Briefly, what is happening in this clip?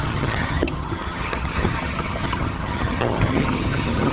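Mountain bike riding along a dirt trail: steady tyre and drivetrain rattle that surges and eases with the terrain, with a few sharp knocks from bumps.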